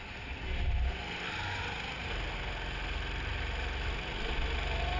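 Go-kart engine running, heard from on board the kart, with a loud low thump about a second in.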